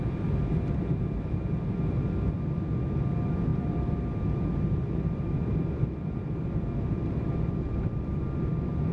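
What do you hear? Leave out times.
Steady cabin noise of a jet airliner in flight, heard from a window seat over the wing: a constant low rumble of engines and airflow with a steady high whine on top.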